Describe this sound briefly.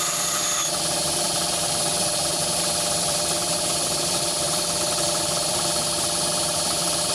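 Myford ML7 lathe running steadily, spinning a diamond cup lapping wheel against a carbide-tipped lathe tool.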